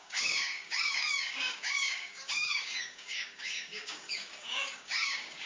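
Sulphur-crested cockatoo calling in a rapid string of short, harsh squawks, about two a second.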